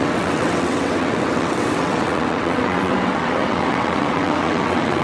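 JR Kyushu 885 series electric express train standing at the platform, its equipment running with a steady hum and whir and a faint low drone.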